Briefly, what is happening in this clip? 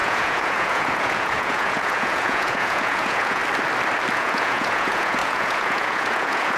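A large audience applauding.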